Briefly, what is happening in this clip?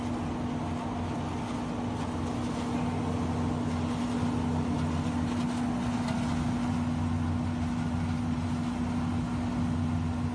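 HFM-2000 ball fiber machine running.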